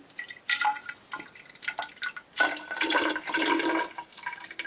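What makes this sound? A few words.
liquid pouring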